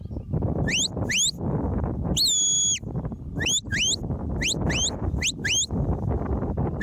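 Shepherd's sheepdog whistle blown as commands to a working sheepdog: short rising notes, mostly in quick pairs, repeated again and again, with one longer flat note about two and a half seconds in. A rumble of wind on the microphone runs underneath.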